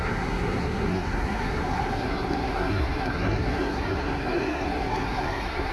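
Train running at speed, heard from inside the passenger car: a loud, steady rumble of wheels and running noise with a few steady humming tones over it.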